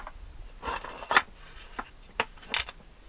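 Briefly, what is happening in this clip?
Parts of a home-made wooden plant press being handled and fitted together: a dozen or so separate clinks and knocks at irregular intervals as the wooden boards meet the long metal screws and nuts.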